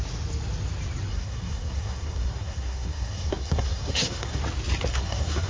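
Macaque monkeys eating mango and then scrambling off: wet bites, clicks and rustles that come thick in the second half, with one short sharp noise about three and a half seconds in, over a steady low rumble.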